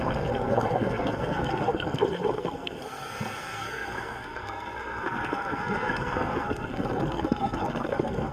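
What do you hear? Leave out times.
Scuba diver breathing through a regulator underwater.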